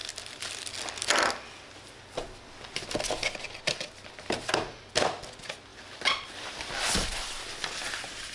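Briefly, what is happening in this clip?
Unboxing handling noise: a cardboard box and a plastic accessory bag rustling and crinkling, with irregular clicks and knocks as the jump starter's parts are set down on a wooden table.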